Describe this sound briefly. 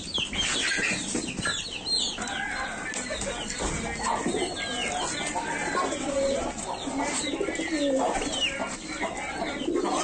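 Village yard ambience: many small birds chirping steadily, with a few louder animal calls.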